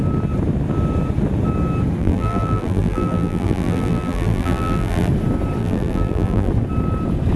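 Self-loader truck's reversing alarm beeping steadily, about one beep every three-quarters of a second, over the rumble of its diesel engine as it manoeuvres.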